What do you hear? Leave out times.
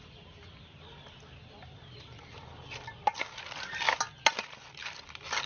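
Crab salad being tossed in a stainless steel bowl.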